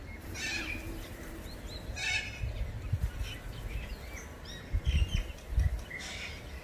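Corellas calling: about three loud calls a few seconds apart, with smaller birds chirping in between. A few low thumps come about four and a half to five and a half seconds in.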